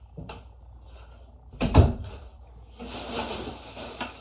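Knocking and handling noises: a few light clicks, a single heavy thump about two seconds in, then a steady rustling over the last two seconds.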